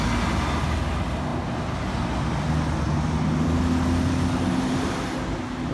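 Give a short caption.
Cab-over semi-trailer truck's diesel engine running steadily as it pulls a trailer through a roundabout close by, with tyre and traffic noise.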